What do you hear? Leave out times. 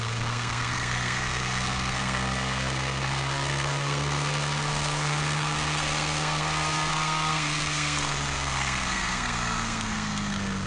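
Onboard sound of a motorcycle at speed on a race track: the engine climbs in revs and drops sharply at each upshift, holds steady at high revs.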